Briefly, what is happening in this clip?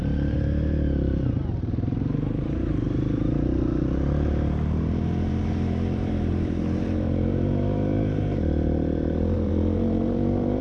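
Off-road machine's engine running under load on a trail, its pitch rising and falling with the throttle.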